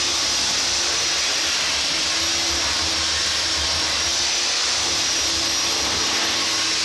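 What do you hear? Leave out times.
Black & Decker BD75 600 W electric planer, fitted with sandpaper, running steadily with a loud whine while it sands wooden floorboards.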